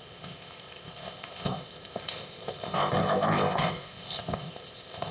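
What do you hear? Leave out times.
A spatula scraping a nonstick frying pan and shifting whole chestnuts, which knock against each other and the pan.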